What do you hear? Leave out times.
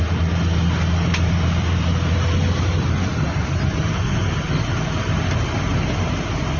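Steady low engine and road rumble heard from inside a moving bus.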